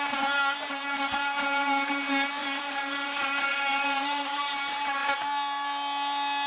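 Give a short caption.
Corded oscillating multi-tool running at a steady high whine as it cuts along the seam of an access door that is glued or nailed shut.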